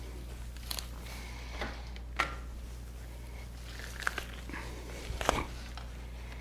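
Deer hide being pulled and peeled off the carcass by hand: a handful of short tearing and ripping sounds, the loudest toward the end, over a steady low hum.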